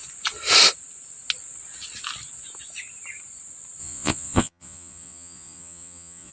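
Insects shrilling steadily at one high pitch, the shrill dropping suddenly quieter just before four and a half seconds in. A brief rustle comes about half a second in, and two sharp clicks just before the drop.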